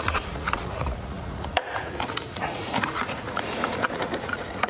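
Plastic trim clips on a Nissan Skyline R34 GT-R trunk lid clicking and rattling as they are pulled and pried by hand, with a sharp snap about one and a half seconds in.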